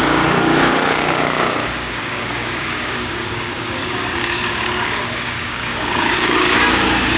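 Motor vehicle engines passing by, the engine noise swelling twice, about a second in and again about six seconds in, over a steady low hum.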